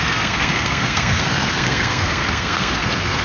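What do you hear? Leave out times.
Water spilling from a spout in a stone pool wall into a swimming pool: a steady, even splashing.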